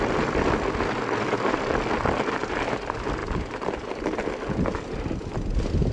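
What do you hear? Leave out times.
Strong wind buffeting the microphone while riding a fat bike over packed snow: a steady rushing noise with irregular low gusts.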